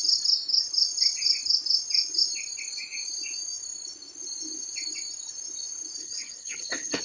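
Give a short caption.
Insects chirping in three bouts of rapid, evenly pulsed trills over a steady high insect whine.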